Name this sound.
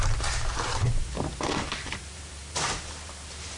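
card pack wrapper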